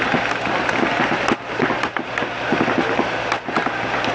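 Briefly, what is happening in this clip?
Paintball markers firing: irregular sharp pops, some in quick strings, from several guns across the field.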